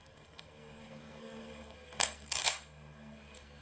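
A small cardboard box being handled and pulled open by hand: two short, sharp rustles about halfway through, over a low steady hum.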